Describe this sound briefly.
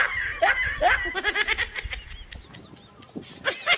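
People laughing in runs of short 'ha-ha' pulses.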